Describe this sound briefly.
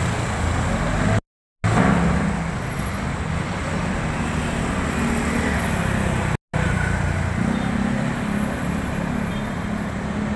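Steady road traffic noise, a low rumble.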